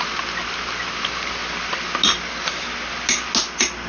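A stirring utensil clinking against a glass measuring cup of liquid plastisol: one tap a little over two seconds in, then three quick taps near the end.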